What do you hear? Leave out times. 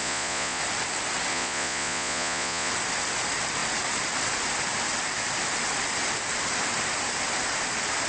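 Heavy downpour.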